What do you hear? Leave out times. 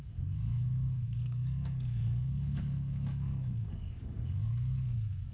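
Toyota Tacoma pickup engine revving in repeated swells as the truck crawls over boulders under throttle.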